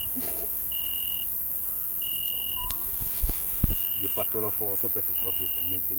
Parabiago, MI, Italia - Assiolo al Parco del Roccolo
Assiolo al ponte di Ravello con racconti dei partecipanti al WLD 2012
Province of Milan, Italy, 18 July 2012, 22:32